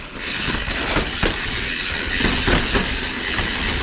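Mountain bike riding over rocky sandstone trail: tyres rolling and crunching over rock with a steady hiss and low rumble, and the bike rattling, with several sharp knocks from bumps.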